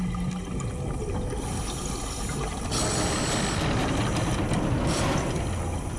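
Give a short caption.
Scuba diver's regulator underwater.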